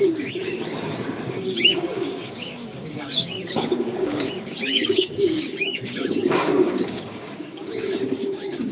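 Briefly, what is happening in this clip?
A flock of Pomeranian pouter pigeons cooing continuously, with frequent high chirps from smaller birds and occasional clicks and wing flaps.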